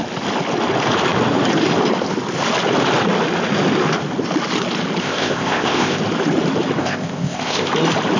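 Wind buffeting the microphone, with sea water slapping and splashing against the side of the small boat's hull.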